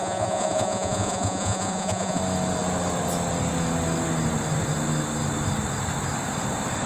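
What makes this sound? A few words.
siren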